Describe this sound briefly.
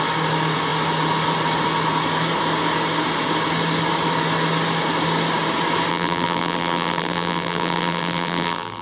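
Oster 6812-001 blender's motor running loud and steady, blending a berry smoothie in its glass jar.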